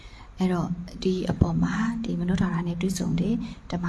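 Speech only: a woman talking in Burmese into a handheld microphone, starting about half a second in after a short pause.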